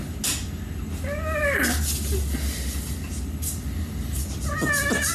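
Meowing: a long meow about one and a half seconds in that rises and then slides down in pitch, and a shorter, choppier meow about four and a half seconds in. A sharp click about half a second in, over a faint steady low hum.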